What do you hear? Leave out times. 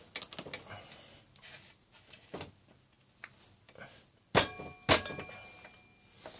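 Scattered light metal clicks and handling noises as a motorcycle's rear chain adjusters are loosened on the swingarm.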